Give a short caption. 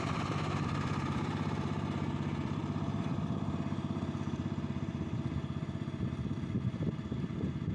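Castelgarden JTP 92 ride-on lawn tractor's engine running steadily as the mower is driven over grass.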